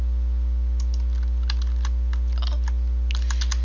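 Computer keyboard keys and mouse buttons clicking in scattered taps that bunch together near the end, over a steady low electrical hum.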